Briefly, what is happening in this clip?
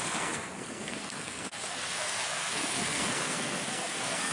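Black Sea surf washing in, rising and falling in swells, with wind buffeting the microphone.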